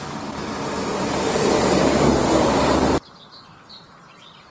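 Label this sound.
vehicle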